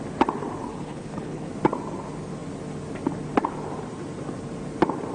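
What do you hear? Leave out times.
Tennis balls struck by rackets in a baseline rally on a hard court.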